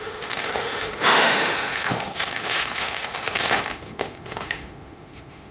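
Trading card booster pack wrapper crinkling and crackling as it is handled and torn open, loudest from about half a second to three and a half seconds in, then fading to faint rustles.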